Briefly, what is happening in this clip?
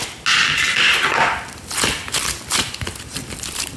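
Soft slime being squeezed and kneaded by hand, giving off irregular sticky clicks, pops and crackles.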